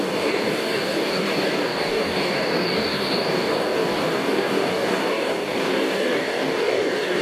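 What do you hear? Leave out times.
A passenger train of coaches hauled by a ChS7 electric locomotive rolls past at speed, with a steady rumble of wheels on rails.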